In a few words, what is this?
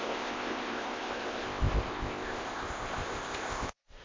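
stream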